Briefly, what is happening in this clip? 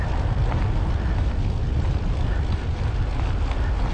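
Wind buffeting the microphone of a camera on a moving road bike: a steady, unbroken rumble.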